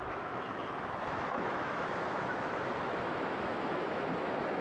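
Sea surf breaking on a beach, a steady rush of waves, with wind buffeting the microphone. One short, sharp click about one and a half seconds in.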